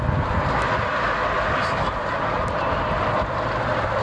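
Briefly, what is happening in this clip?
Vehicle driving, heard from inside: steady engine and road noise with a constant drone, wind on the camcorder microphone and frequent small bumps and knocks.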